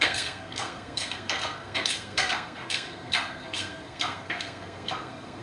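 Hydraulic shop-crane engine hoist being pumped by hand to raise a suspended engine: a regular run of short clicks, about two a second, from the pump handle and ram.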